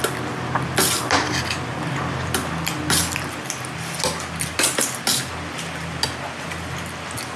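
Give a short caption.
A metal spoon and fork clink and scrape irregularly against a ceramic plate while someone eats rice.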